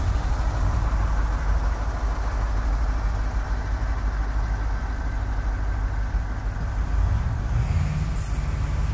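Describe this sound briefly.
Diesel engine of a freshly overhauled KamAZ-44108 truck, a YaMZ Euro-2 unit, idling steadily with a deep low rumble.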